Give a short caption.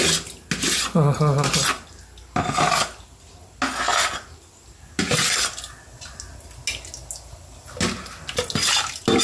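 Stainless steel ladle stirring in a steel pot of simmering coconut-and-spice rice liquid, first a dense scraping rush.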